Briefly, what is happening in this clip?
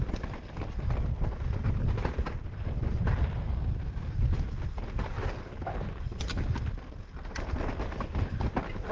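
Mountain bike descending a dirt singletrack: tyres running over dirt and roots, with frequent sharp clicks and rattles from the bike over bumps, under a constant low rumble of wind buffeting the camera microphone.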